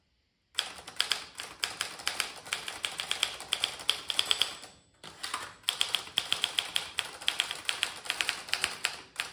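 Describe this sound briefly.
Typing on a Groma Kolibri Luxus portable manual typewriter: rapid runs of sharp key and typebar clacks, broken by a few short pauses.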